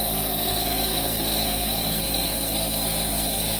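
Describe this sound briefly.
Compressor nebulizer's small pump motor running steadily with a constant buzzing hum.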